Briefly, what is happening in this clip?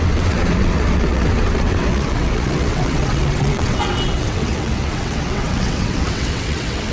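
City street traffic on a rain-wet road: a steady hiss of tyres on wet pavement and engines.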